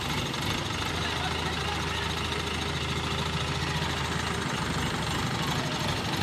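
Diesel engine of an ACE pick-and-carry hydraulic mobile crane idling steadily, a low even drone with no change in speed.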